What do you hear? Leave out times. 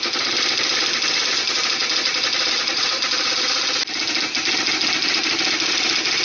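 Juki 6100 daisy wheel printer printing: a rapid, continuous clatter of the print hammer striking the spinning daisy wheel.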